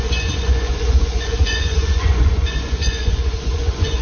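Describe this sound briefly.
Steam locomotive running, heard from inside its cab.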